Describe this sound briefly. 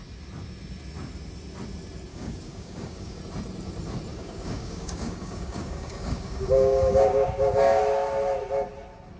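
Heritage train hauled by C35-class steam locomotive 3526 rolling past.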